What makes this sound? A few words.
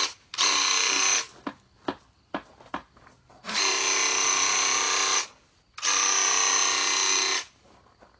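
paint sprayer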